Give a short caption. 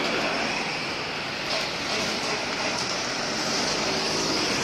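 Street traffic noise.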